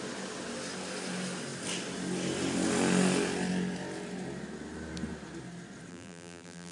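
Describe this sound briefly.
Motor vehicle engines on a road at night.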